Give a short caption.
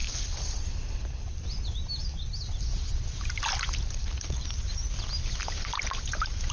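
A hand splashing and sloshing in shallow rice-field floodwater, reaching in and pulling a clump of aquatic weeds up by the roots.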